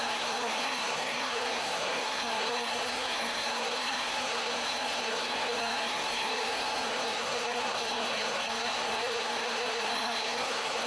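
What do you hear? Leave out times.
10 kW resonant-lock induction heater running under load, a steady whine of several held tones over a hiss, as it heats an iron billet to a glow in its water-cooled copper coil.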